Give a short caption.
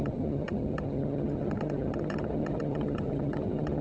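ATV riding a snowy track: a steady engine-and-ride drone mixed with wind buffeting the mounted camera's microphone, with scattered knocks and clicks.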